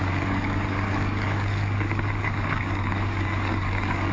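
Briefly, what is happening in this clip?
Onboard sound of a Briggs & Stratton single-cylinder four-stroke kart engine running at racing speed. Its pitch rises and falls with the throttle through the corners, under a steady rush of wind noise on the microphone.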